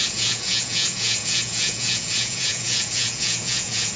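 Finishing Touch Flawless facial hair remover running against the skin of the cheek: a pretty loud, steady high buzz with a rasping pulse about five times a second as the head rubs over the face.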